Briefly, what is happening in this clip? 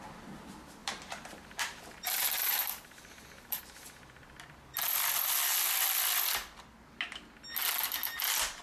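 Power ratchet running down the 10 mm nuts on a BMW single-VANOS unit's studs, in stop-start bursts: several short runs.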